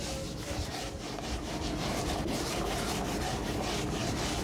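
Handheld eraser scrubbing a whiteboard: a quick run of dry rubbing strokes back and forth, several a second, growing a little stronger after the first couple of seconds.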